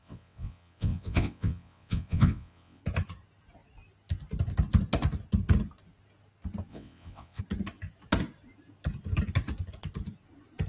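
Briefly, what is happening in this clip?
Typing on a computer keyboard: runs of quick keystrokes separated by short pauses, as shell and SQL commands are entered.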